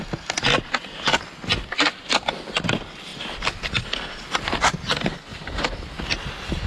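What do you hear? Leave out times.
Classic cross-country skis and poles on thin, crusty snow over a paved path.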